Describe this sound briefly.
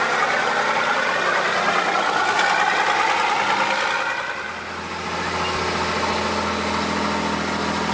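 1952 Mack LM truck's engine running, its pitch rising and falling as it is revved and driven.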